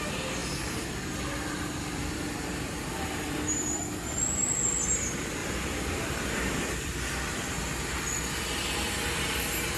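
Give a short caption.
CNC router's spindle and bit milling a foam block, a steady mechanical running noise.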